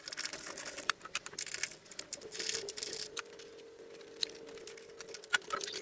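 Light metallic clicks and small scraping handling noises as bolts are fitted and hand-threaded into the pinion cover on a Yamaha T-Max 530's final drive.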